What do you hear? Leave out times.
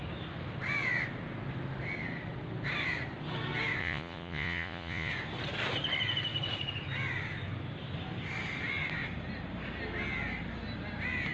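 Crows cawing.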